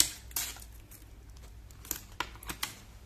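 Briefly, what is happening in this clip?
Stainless steel watch bracelet and its clasp being handled.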